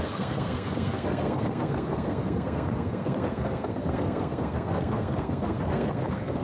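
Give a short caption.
Steady rush of wind and road noise at the window of a bus moving at speed.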